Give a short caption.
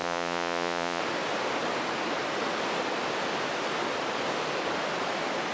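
Rushing water, a loud, steady and even rush that does not change.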